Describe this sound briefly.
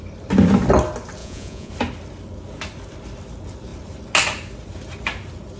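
Kitchen items being handled: a few scattered knocks and clatters.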